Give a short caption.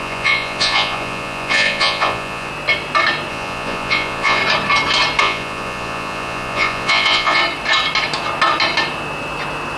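Irregular clusters of sharp metallic clinks and taps, steel on steel, some ringing briefly: an axe head being set and clamped in a steel axe filing jig.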